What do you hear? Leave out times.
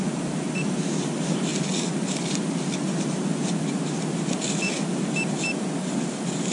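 Handheld Garrett Pro-Pointer pinpointer probing a dug hole, giving short high beeps.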